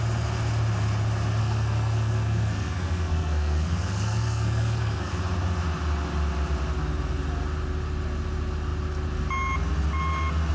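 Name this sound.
wheel loader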